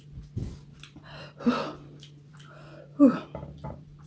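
Mouth sounds of someone eating green apple: chewing with faint crunches, and two short loud vocal sounds, a breathy gasp or hum about one and a half seconds in and another just past three seconds that falls in pitch. A steady low hum runs underneath.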